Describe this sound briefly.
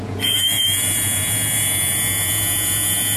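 Small brushed DC toy motor, its bearing freshly oiled, running with a steady high whine on a single AA battery through crocodile-clip leads.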